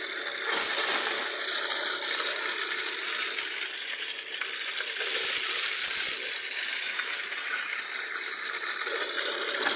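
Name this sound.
toy tractor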